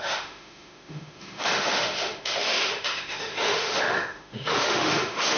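Cables and parts being shifted around inside a wooden packing crate: a series of rustles and scrapes, the loudest just before the end.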